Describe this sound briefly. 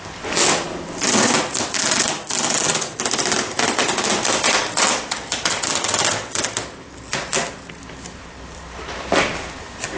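Masking tape being pulled off the roll and pressed down around a taped-out circle on a fibreglass body panel, in several bursts of rapid crackling ticks.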